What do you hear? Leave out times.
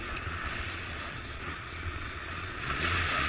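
Snowboard sliding over snow, a steady hiss that swells and fades through the turns, with wind rumbling on the microphone.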